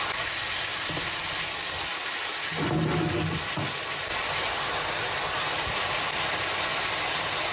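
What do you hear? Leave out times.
Diced chicken sizzling in a nonstick frying pan, the sizzle slowly growing louder.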